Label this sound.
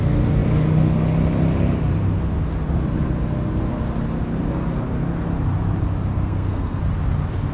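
traffic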